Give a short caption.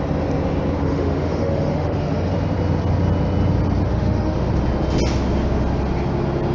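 Mercedes-Benz O 530 G Citaro articulated bus in motion, heard from inside the passenger cabin: a steady engine drone with a slowly shifting drivetrain whine.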